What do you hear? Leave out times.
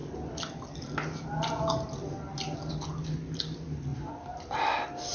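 Close-up eating sounds: scattered wet clicks and smacks of chewing.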